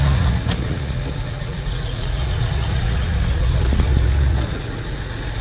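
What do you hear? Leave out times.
Off-road four-by-four's engine running at low revs under load, its pitch rising and easing back several times as the vehicle crawls over a mound.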